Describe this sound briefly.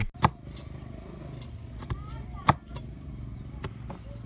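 Cleaver chopping slices of elephant apple on a wooden cutting board.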